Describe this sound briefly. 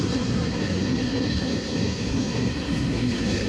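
Freight train of covered grain hopper cars rolling past close by: a steady rumble of steel wheels on the rails, with faint steady high tones over it.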